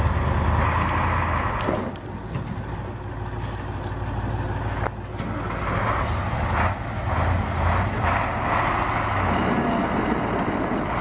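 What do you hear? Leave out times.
Two heavy diesel trucks, a KAMAZ and a Ural, running hard under load as they pull against each other on a tow strap, their engine note rising and falling through the pull.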